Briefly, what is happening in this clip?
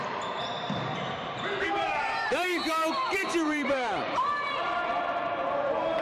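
Sounds of basketball play on a hardwood gym floor: the ball bouncing and sneakers squealing, echoing in a large hall, with voices around the court.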